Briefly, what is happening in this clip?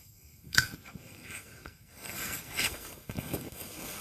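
Rustling and handling noise as the phone is moved about.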